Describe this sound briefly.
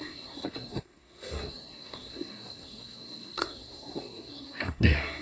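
Steady high chirring of crickets, with soft eating and handling sounds from a meal of rice and goat head eaten by hand.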